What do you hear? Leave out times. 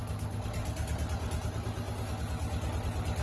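Small engine-driven water pump running steadily, pumping water down the drill pipe of a hand-turned borewell rig.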